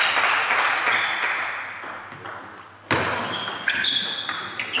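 A table tennis rally: the plastic ball clicking off the bats and pinging on the table several times in quick succession, starting about three seconds in. Before it, a hiss of hall crowd noise fades away.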